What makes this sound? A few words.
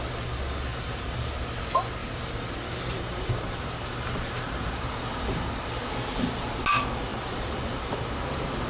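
jar lid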